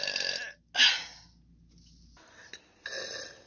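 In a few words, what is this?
burp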